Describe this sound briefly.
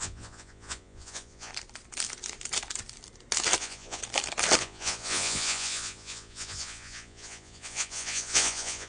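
Plastic Panini Prizm baseball card pack wrappers being crinkled and torn open by hand.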